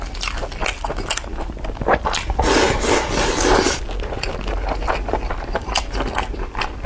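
Close-miked eating: chewing and mouth sounds mixed with chopsticks clicking and scraping against a ceramic rice bowl, with a denser scraping, rustling stretch about halfway through.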